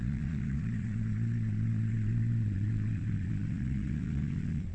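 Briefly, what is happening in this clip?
Narrowboat diesel engine running steadily at low revs with an even beat.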